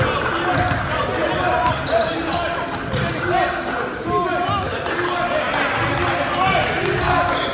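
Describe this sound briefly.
Crowd noise in a gym during a basketball game: many voices talking and calling out at once, with the ball bouncing on the hardwood court.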